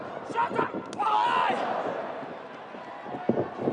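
Pro-wrestling arena ambience with a sharp smack about a second in, followed at once by a loud yell; a few dull thuds come near the end.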